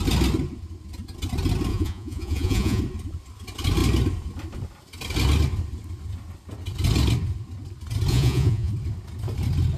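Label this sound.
truck engine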